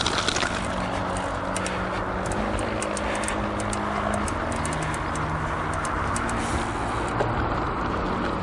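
Bicycle riding noise heard from a bike-mounted camera: a steady rumble of tyres and wind on the microphone, with scattered small sharp clicks through the middle.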